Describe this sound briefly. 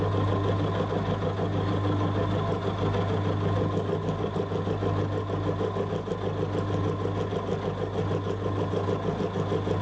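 Milling machine running a freshly sharpened end mill as it surfaces a block of mild steel, a test of the re-ground end cutting edges. A steady motor hum with the continuous sound of the cut.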